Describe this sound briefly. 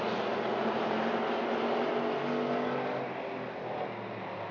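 Hobby Stock race cars running at racing speed on an oval, several engines at once.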